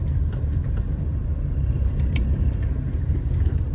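Steady low rumble of a car driving, heard from inside the cabin: engine and road noise, with a faint click about two seconds in.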